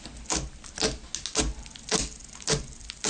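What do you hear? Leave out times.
Sticky slime squeezed and kneaded in the hands, crackling with many sharp clicking pops.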